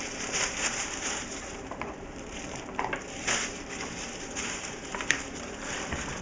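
Plastic packaging crinkling and rustling as a soft nylon carrying case is handled and opened and items inside are rummaged through, with a few light clicks and knocks.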